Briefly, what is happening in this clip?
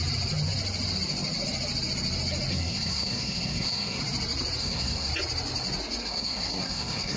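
Steady high-pitched chirring of insects, like a cricket chorus, with scattered small clicks as wires and a small circuit board are handled.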